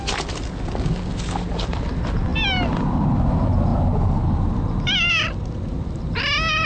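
An orange tabby-and-white stray cat meows four times, short friendly greeting calls made while it is being stroked.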